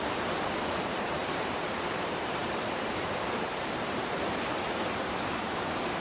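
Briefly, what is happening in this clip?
Swollen, muddy river rushing over rocks: a steady, loud rush of water.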